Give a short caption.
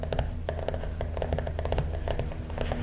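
Writing and paper handling on a small notepad: irregular light scratches and taps, over a steady low electrical hum.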